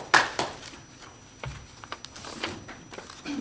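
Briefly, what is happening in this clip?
A small audience applauding.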